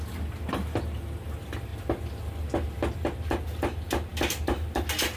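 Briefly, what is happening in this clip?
Cleaver chopping through braised beef brisket on a thick wooden chopping block.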